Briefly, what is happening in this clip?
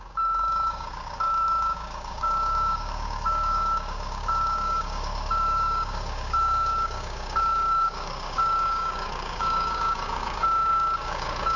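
Caterpillar motor grader reversing.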